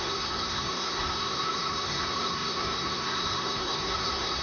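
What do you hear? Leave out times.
FPV quadcopter's brushless motors and propellers whining at a steady pitch, heard close through the drone's onboard camera: the drone is cruising at constant throttle.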